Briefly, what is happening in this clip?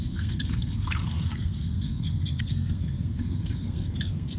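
Hands splashing and scooping mud in shallow muddy water.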